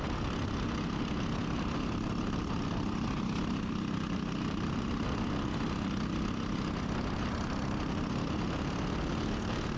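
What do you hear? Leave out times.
Single-cylinder Briggs & Stratton kart engine running hard at racing speed.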